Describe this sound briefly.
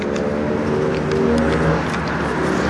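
Plastic brush scrubbing soapy water around the bead of a scooter rear tyre (Maxxis S98 Plus) on its rim: steady scratchy rubbing with quick strokes. The soapy water is brushed on to check the freshly mounted tyre's bead for air leaks.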